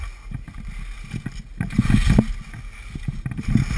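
Skis scraping and chattering over packed snow during a downhill run, with wind buffeting the action camera's microphone. The scraping grows louder with knocks about two seconds in and again near the end.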